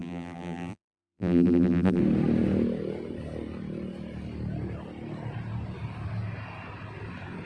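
Motor traffic running steadily, with a louder engine passing for a second or two just after a brief cut to silence about half a second in.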